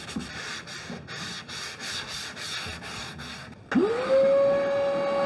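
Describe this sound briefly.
Hand scuff-sanding of a wooden vanity top with a sanding sponge: quick back-and-forth rasping strokes.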